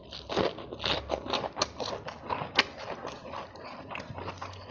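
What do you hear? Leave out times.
A person chewing a bite of boiled cabbage.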